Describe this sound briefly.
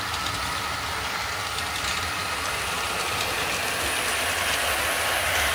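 Model trains running on a layout: motors and wheels rolling along the track over a steady low hum.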